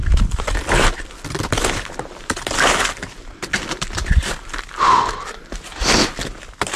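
Snowshoe footsteps crunching in snow, about one step a second.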